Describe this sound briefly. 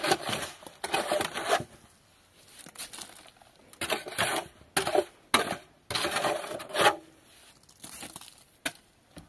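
Shovel scraping and scooping wet mortar in a metal basin and working it onto a roof, in repeated rough strokes that come in runs with short pauses.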